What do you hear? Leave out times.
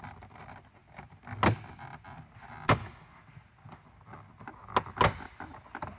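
Plastic retaining clips of a Tesla Model S footwell trim panel snapping loose as the panel is pulled off by hand.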